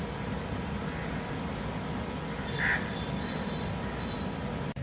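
A crow cawing twice over a steady low background hum: a short call about halfway through and a louder, longer one near the end.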